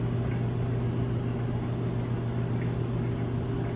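Steady low hum with a faint hiss, like a running appliance or fan in a small kitchen; nothing else stands out.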